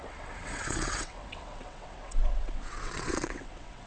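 Two loud slurps of coffee drawn in from small cups, the airy intake tasters use to spray the coffee across the palate, about two seconds apart. There is a low bump just before the second slurp.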